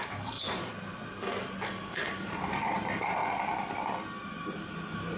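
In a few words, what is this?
dishes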